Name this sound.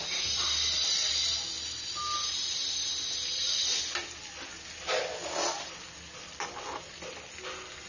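frying fish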